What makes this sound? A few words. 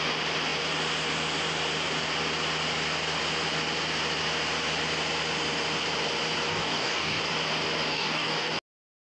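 machine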